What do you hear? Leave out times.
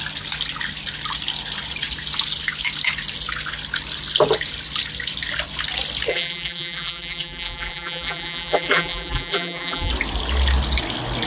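Steady trickling and dripping of water from a garden pond fountain, with a few sharp clicks.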